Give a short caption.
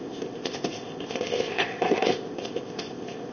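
Thumbtack being pushed through a thin plastic cup, with small scratching clicks from the plastic.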